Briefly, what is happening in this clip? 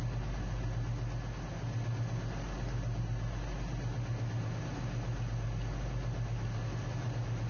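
Tugboat's diesel engines running steadily: a loud, deep hum with a slight regular pulse.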